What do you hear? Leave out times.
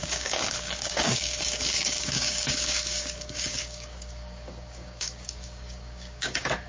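Plastic shrink wrap on a cardboard box being slit with a craft knife and pulled off, crinkling and tearing in sharp crackles.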